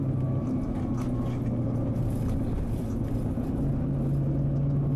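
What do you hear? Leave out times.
Mitsubishi Fuso Aero Midi MK bus's 6M61 six-cylinder diesel engine pulling steadily on the road, heard from inside the cabin.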